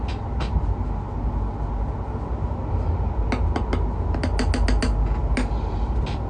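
Light, sharp clicks and taps from a makeup brush and a setting-powder container being handled while the brush is loaded with powder: three spaced taps, then a quick run of about five, then one more. A steady low room hum lies underneath.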